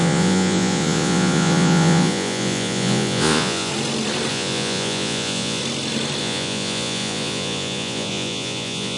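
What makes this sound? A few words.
diesel engine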